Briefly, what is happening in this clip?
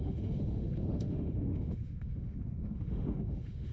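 Wind buffeting the microphone in uneven gusts.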